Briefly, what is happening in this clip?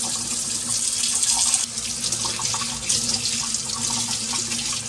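Kitchen tap running into a stainless steel sink.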